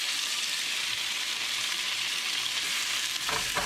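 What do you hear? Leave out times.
Thin mangrove snapper fillets sizzling in smoking-hot olive oil in a nonstick skillet. The sizzle starts suddenly as the fish hits the oil and keeps going at a steady level.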